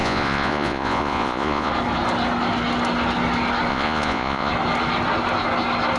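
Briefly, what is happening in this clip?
Tinplate model trains running on three-rail track.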